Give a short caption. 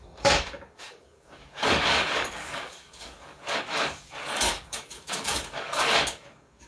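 Toilet auger's coiled metal cable rubbing and scraping against the porcelain bowl as it is pushed down into the toilet drain, in short irregular bursts with scattered clicks.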